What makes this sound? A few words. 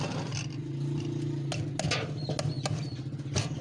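washing machine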